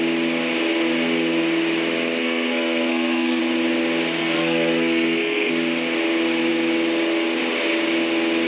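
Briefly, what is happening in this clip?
A Piper Aztec's two six-cylinder Lycoming engines and propellers running steadily at climb power, heard inside the cockpit.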